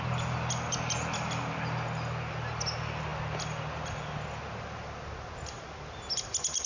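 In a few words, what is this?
bird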